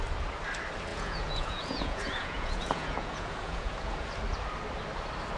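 Steady rush of river water, with a few short, high bird chirps about one and a half seconds in and an odd sharp click.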